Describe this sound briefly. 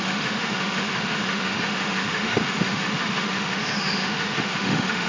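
Tow truck engine idling steadily.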